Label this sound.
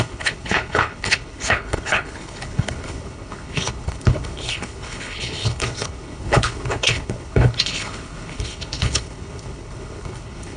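ink blending tool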